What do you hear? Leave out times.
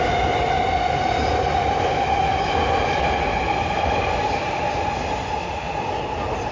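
Tokyo Waterfront Area Rapid Transit 70-000 series electric train pulling away from a station, its traction motor whine rising slowly and steadily in pitch as it gathers speed, over the rumble of wheels on rail. Faint clicks from the wheels over rail joints.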